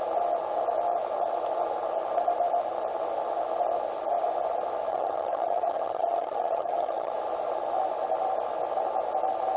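Tecsun PL-368 portable shortwave receiver playing through its speaker, tuned to 7013 kHz on 40 metres in lower sideband. A steady rush of band noise and heavy local interference (QRM) fills the sound, with a faint tone coming and going over it.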